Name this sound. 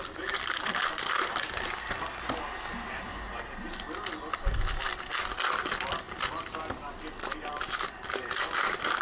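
card pack wrapper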